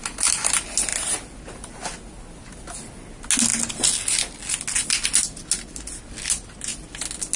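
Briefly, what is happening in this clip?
Paper piping cone crinkling and rustling in the hands, in two spells of quick crackly rustles.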